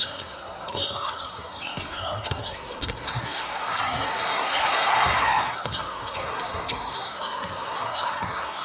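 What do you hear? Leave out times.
A basketball bouncing on a hardwood court as it is dribbled during play, with voices in the background at times.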